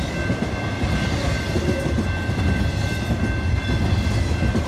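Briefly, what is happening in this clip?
Empty intermodal freight train rolling past a grade crossing.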